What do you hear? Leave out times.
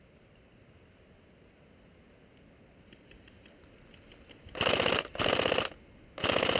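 Airsoft gun firing on full auto.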